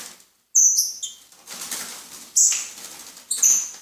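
A loose songbird's wings flapping in three short flurries as it flutters on and off a wire cage, with a few short, high notes among them.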